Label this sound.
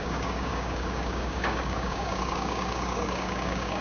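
truck engine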